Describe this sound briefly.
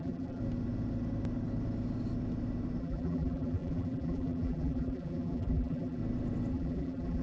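Road vehicle driving at a steady cruising speed: an even engine hum with tyre and road noise and little change in pitch.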